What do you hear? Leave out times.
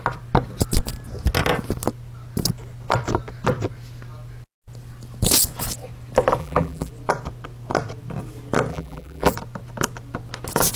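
Bubbles of a silicone pop-it fidget toy being popped one after another by fingers: a string of sharp pops, irregularly spaced and sometimes in quick runs of two or three.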